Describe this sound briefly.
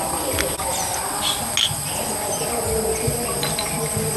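Steady background of insects chirring, with scattered light clicks and taps from a glass soju bottle and shot glass being handled.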